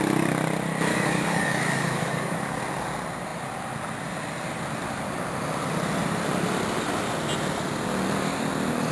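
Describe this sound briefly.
Road traffic: a steady wash of passing motor vehicles with a low engine hum.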